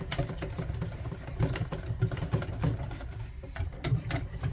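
Rapid, irregular clicking and knocking, several strokes a second, from hand work with a utensil in a pot while preparing a mixture.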